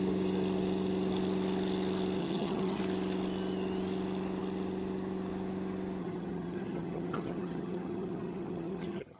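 Inboard engine of a classic wooden speedboat running at a steady, even note that slowly fades, then cuts off abruptly near the end.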